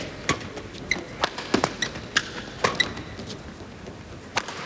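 Badminton rally: a quick, irregular run of sharp racket hits on a feather shuttlecock, a dozen or so, with a few short high squeaks of players' shoes on the court.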